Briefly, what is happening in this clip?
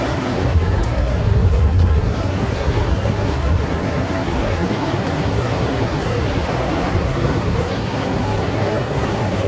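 Steady rush of flowing river water, with gusts of wind buffeting the microphone now and then.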